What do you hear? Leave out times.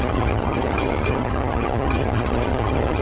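Light metallic clicks and ticks of a T-handle hex key working inside a three-jaw lathe chuck body.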